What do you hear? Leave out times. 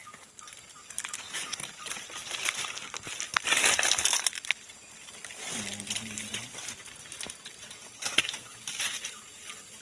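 Dry leaves and twigs rustling and crackling as someone moves through forest undergrowth and leaf litter.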